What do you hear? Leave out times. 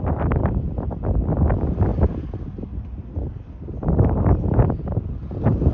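Freight cars rolling past close by, wheels clattering over the rail joints.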